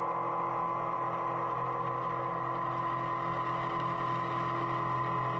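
CNC mill taking a finishing pass in 6Al-4V titanium with a 3/4-inch Kennametal Harvi IV eight-flute endmill at 2546 RPM and 40 inches per minute, under flood coolant. A steady cutting hum with several held tones over it.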